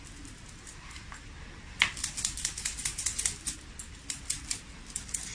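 A makeup brush working a pressed powder compact: a click about one and a half seconds in, then quick, light scratchy strokes of the bristles on the powder, several a second.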